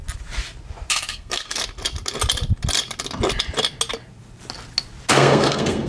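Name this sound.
rifle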